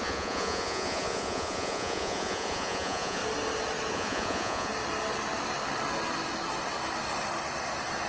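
A steady engine drone heard at a distance, blended into an even rush of outdoor noise.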